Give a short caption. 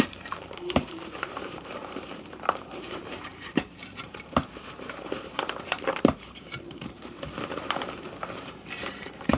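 Reformed gym chalk being crumbled and crushed by hand, with irregular dry crunches and crackles as chunks break off the block and fall into a pan of loose powder.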